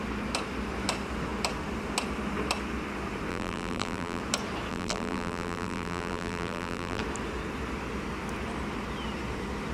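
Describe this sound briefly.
Diesel engines of a dump truck and a small crawler bulldozer running steadily.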